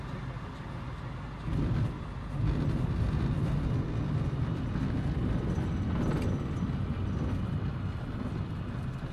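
Cockpit noise of a light aircraft landing on a grass runway: a steady engine and airflow rumble, with a brief louder bump just under two seconds in, then a louder, rougher rumble of the touchdown and ground roll on the grass.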